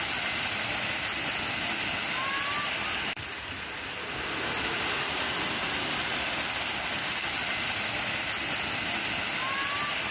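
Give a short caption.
Steady rushing and hissing of water from the waterpark's pool fountains and sprays.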